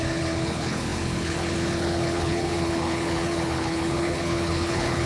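Handheld glass-removal power cutter running steadily with a high whine while its WK5-S blade cuts at an angle through the urethane adhesive bead of a train window.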